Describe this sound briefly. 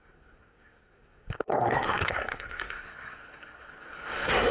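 Sea water sloshing and gurgling around a camera at the waterline as it dips under and out of small waves over pebbles.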